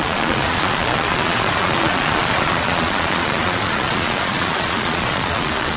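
Steady rushing of a fast-flowing forest stream tumbling over rocks, slowly growing fainter.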